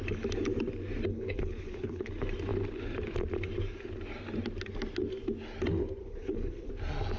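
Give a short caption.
Mountain bike riding fast on a sandy dirt singletrack: a steady rush of wind buffeting the camera microphone over the rolling of knobby tyres, with frequent sharp clicks and rattles from the bike jolting over bumps.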